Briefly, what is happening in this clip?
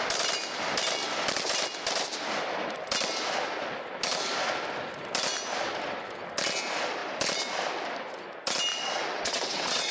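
Sustained rifle fire from M4 carbines fitted with FERFRANS uppers.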